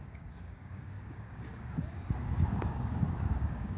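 Footsteps of a person walking across grass, with irregular low thumps and rumble on the handheld microphone that grow louder in the second half, and faint voices in the background.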